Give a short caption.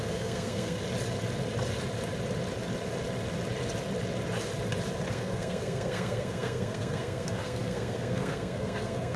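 Canned mackerel in tomato sauce bubbling steadily in a nonstick wok while it is stirred, with a few light scrapes of the spatula on the pan. The sauce is being cooked down until its liquid dries off.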